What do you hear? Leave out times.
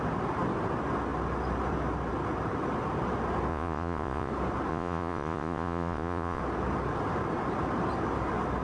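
Steady cabin noise of an Airbus A320 airliner in cruise: a deep rumble under a constant rush of air.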